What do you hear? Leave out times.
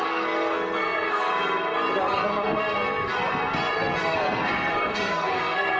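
Church bells ringing in a long, continuous peal.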